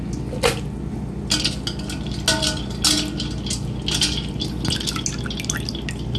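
Water dripping and splashing in a stainless steel bowl as handfuls of blanched spinach are lifted out of ice water and squeezed, with scattered small ticks. A single sharp tap a little under a second in is the loudest sound.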